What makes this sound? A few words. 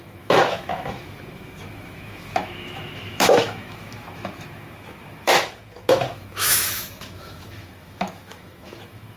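plastic bottle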